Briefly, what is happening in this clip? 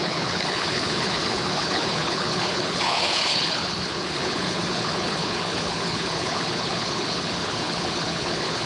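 2004 Ford Explorer engine idling steadily.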